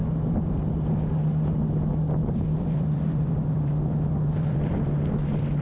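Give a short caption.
Toyota Land Cruiser 80 Series' 4.5-litre straight-six running steadily under way, a low even drone with tyre and wind noise on the microphone, rising in short surges a few times.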